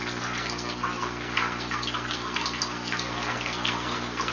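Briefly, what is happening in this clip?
Water dripping and trickling, many small irregular drops over a steady low hum.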